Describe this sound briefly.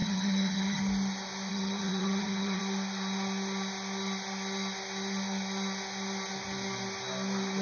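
Festool random orbital sander running steadily as it sands a wooden inlay panel, its pitch wavering a little with the pressure on the pad.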